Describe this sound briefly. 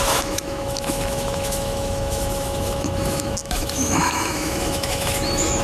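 Small fuel-pump parts and hardware being handled and fitted together by gloved hands.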